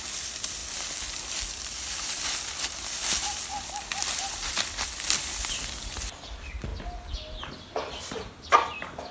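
Dry oilseed rape stalks and seed pods crackling and rustling as they are cut with a sickle and gathered by hand. The crackling stops suddenly about two-thirds of the way through, and a rooster's short, soft clucks follow.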